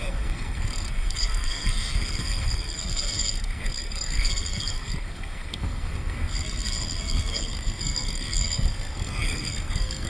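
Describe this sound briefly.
Wind and choppy water rumbling against a kayak, heard through a hull-mounted action camera.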